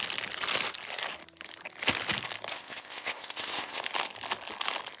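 Plastic snack bag crinkling as it is handled and pulled open by hand, with a sharper crackle about two seconds in.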